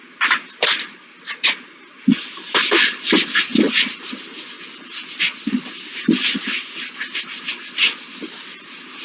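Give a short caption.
Felt whiteboard eraser being wiped across a whiteboard in repeated rubbing strokes, broken by sharp clicks and knocks of the eraser and marker against the board and its ledge.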